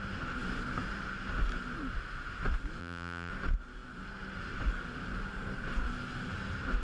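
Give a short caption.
Jet ski engine running hard and revving up and down repeatedly over choppy water.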